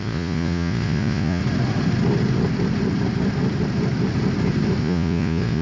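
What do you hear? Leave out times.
Several 1000cc superbike engines running together at idle in a crowded pack, a steady dense rumble.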